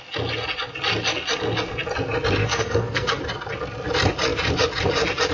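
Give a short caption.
Small DC motor driving a worm gear against a plywood gear wheel: a steady motor whine with rapid scraping clicks from the wooden teeth.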